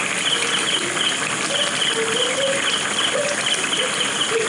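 Vegetable curry bubbling and sizzling steadily in a kadai as fried fish pieces are laid into it. Over it, an insect chirps in short, regular pulses, about two a second.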